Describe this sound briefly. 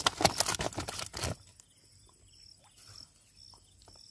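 Woven plastic sack holding freshly caught tilapia rustling and crinkling as it is handled.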